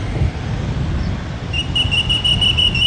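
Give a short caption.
A high-pitched whistle blown in long, steady blasts.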